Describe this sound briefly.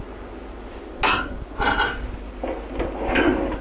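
Light clinks and taps on the metal wire rack and tray of a countertop electric oven as oiled chicken pieces are turned: about five separate knocks spread through an otherwise quiet stretch.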